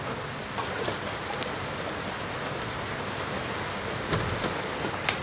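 Steady rain falling on a wet wooden deck, with a few light knocks and clatters as rain-catching buckets are handled.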